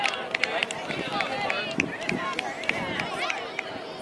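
Indistinct chatter of spectators and children around a grass sports field, with many short, sharp chirps and clicks mixed in.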